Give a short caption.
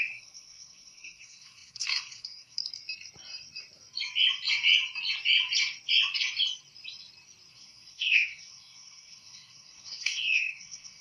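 A plum-headed parakeet calling in short, sharp chirps that fall in pitch.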